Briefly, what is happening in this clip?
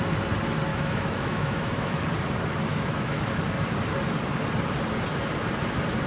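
Wood pellet production line machinery running steadily: a continuous loud mechanical rush with a faint steady hum, as the pellet mill line turns out pellets onto the conveyor.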